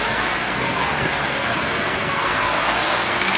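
Steady road traffic noise: a continuous wash of passing cars and buses.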